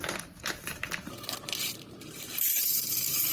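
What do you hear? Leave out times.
Plastic bag of Arborio rice crinkling and rustling as it is opened and handled.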